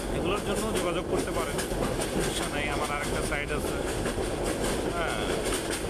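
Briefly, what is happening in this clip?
Passenger train running, heard from inside a carriage: a steady rumble with the clickety-clack of the wheels over the rail joints.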